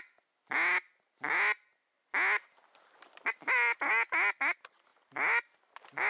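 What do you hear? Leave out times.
Duck call imitating a hen mallard, blown to lure ducks in.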